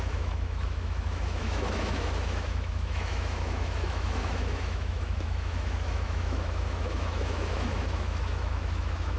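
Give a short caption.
Wind and waves.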